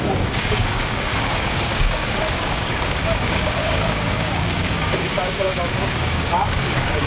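Chicken pieces deep-frying in a large wok of hot oil, a steady sizzle that grows louder about half a second in, over background voices.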